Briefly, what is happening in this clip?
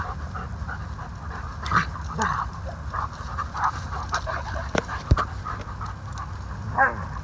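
Two Alaskan Malamutes panting hard in short, ragged breaths as they wrestle in rough play, with a couple of sharp clicks.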